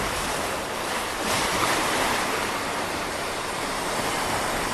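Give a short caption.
Ocean surf.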